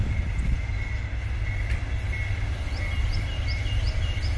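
Steady low rumble of the Silver Star's distant diesel locomotives pulling the train away from its station stop. A bird gives five quick rising chirps near the end.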